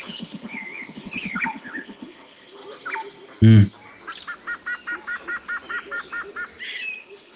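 Outdoor birds chirping in scattered short calls, with a rapid run of repeated two-note chirps, about six a second, for a couple of seconds past the middle. A brief low vocal sound from a person, the loudest thing here, comes about three and a half seconds in.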